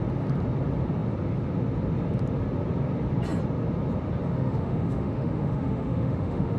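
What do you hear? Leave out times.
Steady cabin noise of an airliner in flight: engine and airflow noise, heaviest in the low end, with a faint constant hum over it.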